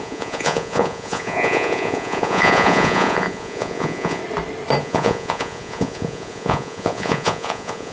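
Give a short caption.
Light handling noise as a rubber balloon is set on a drinking glass: scattered small taps and clicks with short stretches of rubbing, over a faint steady hum.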